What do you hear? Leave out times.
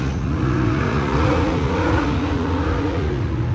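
Off-road race vehicle engines revving, their pitch climbing and dropping again and again over a steady low engine drone.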